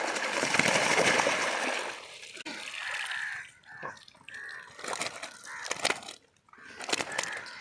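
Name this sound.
water splashing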